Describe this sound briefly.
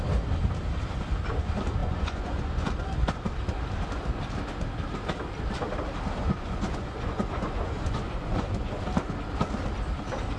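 Railway carriages running along the track at speed: a steady rumble with the wheels clicking over the rail joints.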